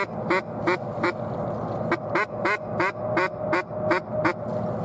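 Rapid series of loud, evenly spaced mallard-type duck quacks, about three a second. The series breaks off for a moment about one and a half seconds in, then runs on again and stops about four and a half seconds in.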